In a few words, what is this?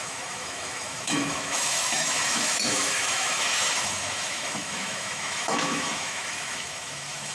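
stir-frying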